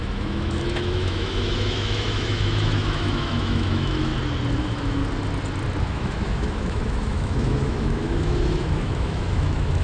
Ascolto il tuo cuore, città. I listen to your heart, city Chapter LXXXIV - Friday soundbike II on the banks of the Po River in the days of COVID19 Soundbike
"Friday soundbike II on the banks of the Po River in the days of COVID19" Soundbike"
Chapter LXXXIV of Ascolto il tuo cuore, città. I listen to your heart, city
Friday, July 3rd 2020. Biking on the bank of Po River, Valentino park, one hundred-fifteen days after (but day sixty-one of Phase II and day forty-eight of Phase IIB and day forty-two of Phase IIC and day 19th of Phase III) of emergency disposition due to the epidemic of COVID19.
Start at 4:28 p.m. end at 5:15 p.m. duration of recording 46’56”
The entire path is associated with a synchronized GPS track recorded in the (kmz, kml, gpx) files downloadable here:
Go to Chapter LXXXIV "Friday soundbike on the banks of the Po River in the days of COVID19" Soundbike", Friday, May 22th 2020. Similar path and time.
Piemonte, Italia, 3 July 2020, 16:28